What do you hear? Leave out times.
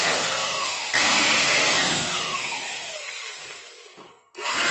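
Cheston 600-watt electric air blower running at full speed: a loud rush of air under a high motor whine.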